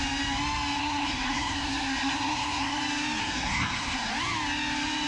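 GEPRC Cinelog 35 cinewhoop FPV drone's brushless motors and propellers whining steadily in flight. About three and a half seconds in, the pitch dips and swings back up briefly as the throttle changes.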